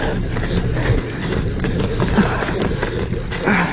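Steady low rumble of a boat running on open water, with fine clicking from a conventional big-game reel being cranked during a fight with a hooked sailfish.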